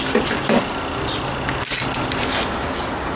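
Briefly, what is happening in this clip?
Keyless chuck of a cordless drill ratcheting shut on a Forstner bit.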